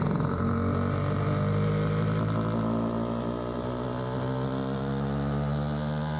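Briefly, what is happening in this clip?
Vespa PX 200 with a BFA 306 cc two-stroke engine and a modified DSE racing exhaust running on a rolling-road dyno.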